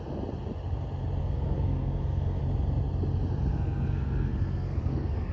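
Semi-trucks hauling a combine, a tractor and a grain cart on lowboy trailers driving past, their diesel engines and tyres making a loud, steady low rumble.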